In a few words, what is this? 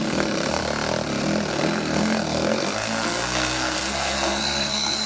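cordless ratchet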